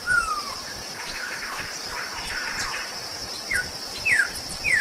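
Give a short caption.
Rainforest insects keep up a steady high-pitched drone.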